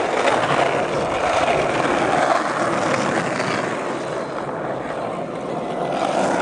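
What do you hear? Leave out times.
Skateboard wheels rolling over rough asphalt, heard close up as a steady, gritty rolling noise that eases slightly for a moment before picking up again.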